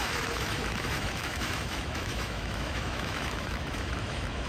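Steady roar of Niagara's Horseshoe Falls heard up close in the mist, mixed with spray and wind hitting the microphone. It is a dense, even rushing noise, slightly louder in the first half second.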